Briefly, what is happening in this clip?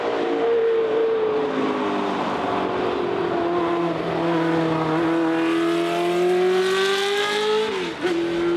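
Racing car engines at full throttle, the pitch climbing in long sweeps and dropping sharply at each gear change, again and again.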